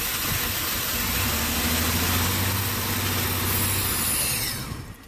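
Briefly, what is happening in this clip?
Aerosol cleaner hissing as it is sprayed into the intake of a Chevrolet S10's 4.3 L V6 while the engine is cranked.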